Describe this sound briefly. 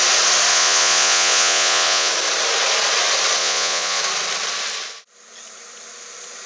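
Valtra T153 tractor's six-cylinder diesel working under load as it pulls a reversible plough through wet soil, heard as a loud rushing noise with a faint engine drone.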